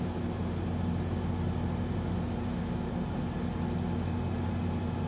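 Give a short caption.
Towboat's diesel engines running at a steady low drone, with a constant hum.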